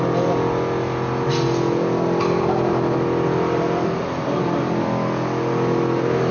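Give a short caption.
Industrial machinery running with a steady hum of several held tones.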